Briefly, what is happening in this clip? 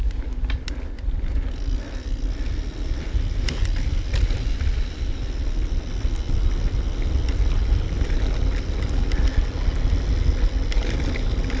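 Mountain bike riding along a dirt and mud trail: a steady low rumble of tyres and wind on the rider-mounted camera, with light clicks and rattles from the bike over the bumps.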